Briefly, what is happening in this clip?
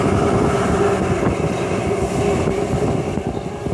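Personal watercraft engine running steadily at high revs to drive the water jet of a Jetovator, with the hiss and rush of spray from the jet nozzles. Its pitch wavers.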